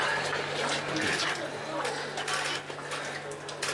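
Indistinct talk from a group of people, with a few sharp light clicks and clinks scattered through it over a steady low hum.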